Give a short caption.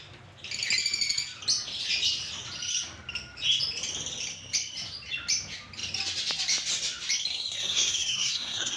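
Many caged lovebirds chirping and chattering.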